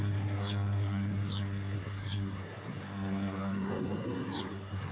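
A steady low mechanical hum, with a small bird repeating a short falling chirp about once a second.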